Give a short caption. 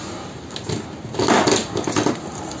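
A paper banknote rustling as it is folded and slipped into a ring binder's plastic pocket, with soft handling noises and a few sharp clicks and taps.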